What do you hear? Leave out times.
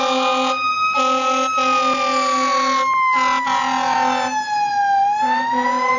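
Fire engine sirens wailing in long rising and falling sweeps.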